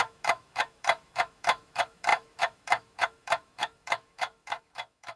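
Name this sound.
clock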